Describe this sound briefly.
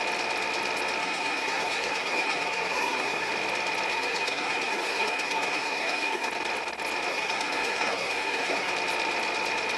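8 mm film projector running steadily: a continuous mechanical whir with a steady high hum, the only sound on this silent home movie as it is played back.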